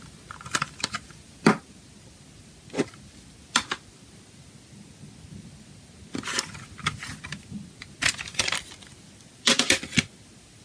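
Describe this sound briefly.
Plastic CD jewel case being handled and opened: scattered sharp clicks and snaps of the case's hinge, lid and disc tray.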